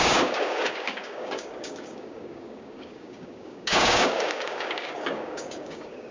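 MG42 machine gun firing 7.92x57mm Mauser rounds from a belt in two short bursts of about half a second each, about four seconds apart. Each burst is a fast, continuous rip that dies away into echo.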